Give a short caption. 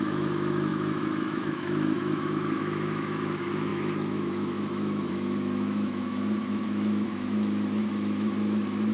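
2001 Yamaha YZF-R6's inline-four engine idling steadily through a Two Brothers full aftermarket exhaust.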